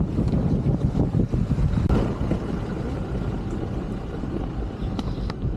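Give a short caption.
An SUV driving through a shallow, stony river: a steady rush of water splashing around the tyres over the running engine.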